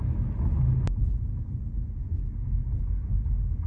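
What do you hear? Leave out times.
Car cruising at steady highway speed, heard from inside the cabin: a steady low rumble of road and engine noise.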